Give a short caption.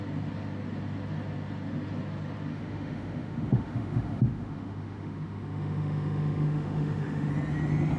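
Front-loading washing machine drum turning with a steady motor hum.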